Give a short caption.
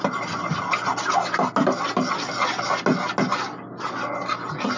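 Spoon stirring and scraping through white glue in a stainless steel mixing bowl, with frequent clicks of the spoon against the metal and a few short pauses, as red gel food colouring is mixed in for slime.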